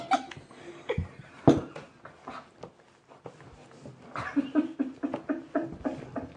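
A boy's wordless vocal noises through a mouthful of runny milky dessert, spluttering as it dribbles out and ending in a string of quick laughing sounds. There is a single sharp knock about one and a half seconds in.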